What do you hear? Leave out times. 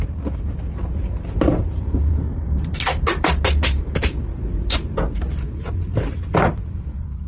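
Stiff cardboard being handled and bent, with a quick run of sharp snaps and taps.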